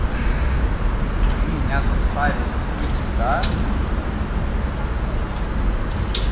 Jūrmala, Latvia, empty sport hall
after a rain. waters dripping on metallic constructions. Majori Sport Hall: Recognition at the Award of Latvian architecture 2007
Nomination for Russian architecture prize Arhip 2009.
Shortlisted at EU prize for Contemporary architecture - Mies Van Der Rohe Award 2009